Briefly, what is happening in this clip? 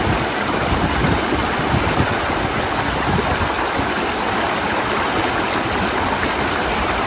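A steady, even rushing noise outdoors, with no distinct events.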